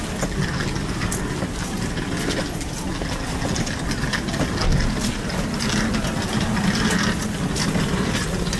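Hands working dough on a floured wooden board: scattered soft knocks and taps, with one louder thump about four and a half seconds in, over a steady low background hum.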